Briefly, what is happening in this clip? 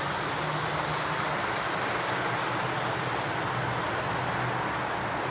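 Steady road traffic noise from cars running along a busy street.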